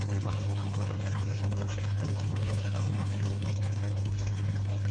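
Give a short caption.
Chicken pieces simmering in broth in a metal pot on the hob: a steady watery hiss over a low hum.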